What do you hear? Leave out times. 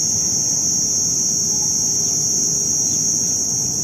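Steady chorus of crickets: one continuous high-pitched trill that holds at an even level.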